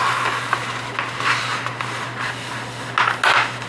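A sheet of 80 g/m² A4 paper rustling and sliding on a tabletop as it is folded, with a couple of light ticks, then two sharp crinkles of paper a little past three seconds in as the fold is pressed flat.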